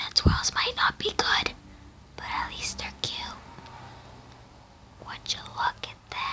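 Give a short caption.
A person whispering in several short phrases.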